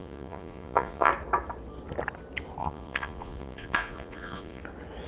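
Chopsticks clicking and tapping against a small plastic bowl, with chewing; a cluster of short, sharp taps comes between about a half and four seconds in.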